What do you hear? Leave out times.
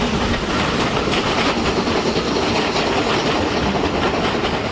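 Steam locomotive passing close.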